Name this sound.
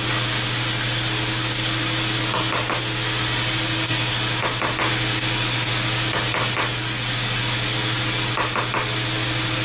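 metal tool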